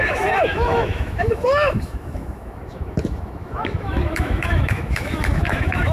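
Footballers' shouts carrying across an outdoor pitch: raised, high-pitched calls in the first two seconds. After a lull, a quick run of short sharp calls or claps comes near the end.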